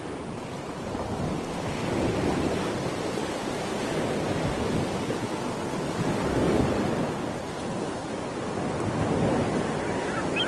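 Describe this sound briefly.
Choppy water sloshing and slapping, with wind buffeting the microphone.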